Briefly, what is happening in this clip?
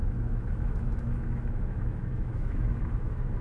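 Car driving with a window down, heard from inside the cabin: a steady low rumble of wind and road noise.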